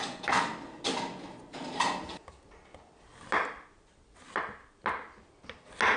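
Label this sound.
knife chopping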